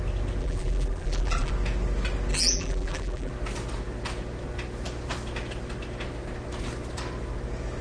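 Gouldian finches giving short, scattered chirps and clicks, with one sharper rising chirp about two and a half seconds in, over a steady low hum.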